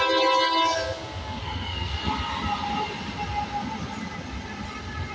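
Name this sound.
freight train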